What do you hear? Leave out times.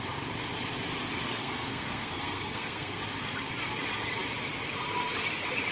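Steady low rumble of motor scooters riding through floodwater, with faint children's voices and light splashing.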